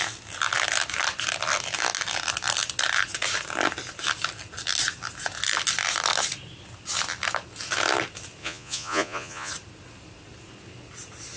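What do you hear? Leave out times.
Lined notebook paper rustling and crinkling in the hands as it is folded and rolled into a cone, in irregular bursts.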